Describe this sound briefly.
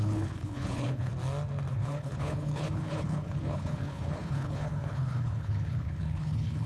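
Several demolition derby compact cars' engines running and revving, rising and falling in pitch, with a few sharp crashes of cars hitting each other.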